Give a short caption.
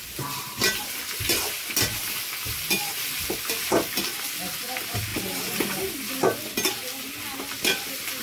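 Chicken pieces sizzling in a black iron kadhai over a wood fire, with a steady frying hiss. A metal ladle stirs and scrapes them, and its repeated sharp knocks and scrapes on the pan come at an uneven rhythm.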